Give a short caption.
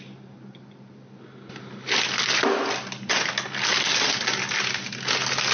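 A plastic poly mailer bag being torn open and crumpled by hand.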